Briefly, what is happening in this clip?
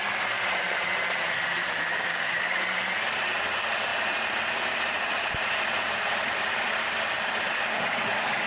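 Electric hand mixer running steadily, its beaters whipping cream to stiff peaks.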